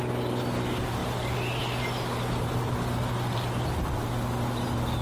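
Steady low drone of a Cessna T206 Stationair's piston engine and propeller flying high overhead, with a few faint bird chirps now and then.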